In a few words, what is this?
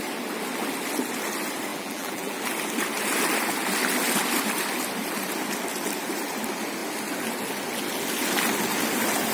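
river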